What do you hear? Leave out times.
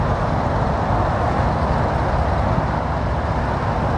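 Heavy Scania lorry diesel engines running as the trucks manoeuvre slowly.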